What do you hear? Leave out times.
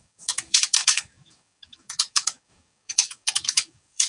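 Typing on a computer keyboard.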